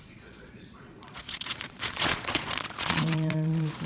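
Clear plastic bag crinkling and rustling as it is handled, starting about a second in. Near the end a woman's voice holds one steady hum.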